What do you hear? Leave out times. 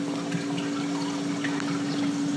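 Saltwater aquarium's water circulation running: a steady trickle and splash of moving water over a constant pump hum.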